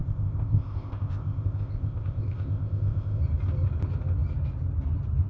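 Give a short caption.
Tram running along its track, heard from inside at the rear of the car: a steady low rumble of wheels on rails, with a couple of faint clicks.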